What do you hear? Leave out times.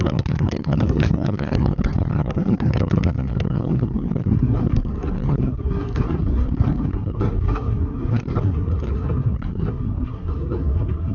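Stock-class off-road race vehicle driving fast over a desert dirt track, heard from inside the cab: a steady rumble of engine and tyres with dense clatter and rattling.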